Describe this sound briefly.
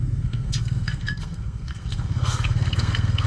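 A small motor runs steadily with a low pulsing hum throughout. Scattered light clicks of bowls and chopsticks from people eating sit over it.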